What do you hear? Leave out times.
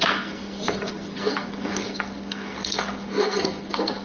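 Irregular metallic clinks and knocks as a mower-deck V-belt is worked by foot around the steel pulleys of a Grasshopper SL61 deck. A faint steady hum sits underneath.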